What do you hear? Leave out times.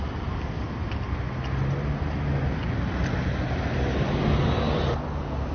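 A motor vehicle running on the street.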